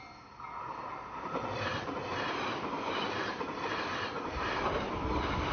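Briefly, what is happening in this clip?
A JR Kyushu 813 series electric train passes close by over a level crossing with a rhythmic clatter of wheels, while the crossing's warning bell pulses steadily.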